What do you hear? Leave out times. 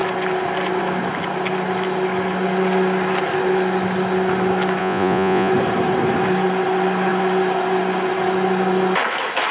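Steady mechanical hum of cable car machinery, holding one pitch with an overtone.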